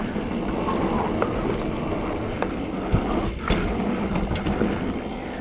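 Specialized Fuse 27.5+ mountain bike rolling along a dirt trail: steady tyre and trail noise with the bike rattling, and a couple of sharp knocks a little past halfway.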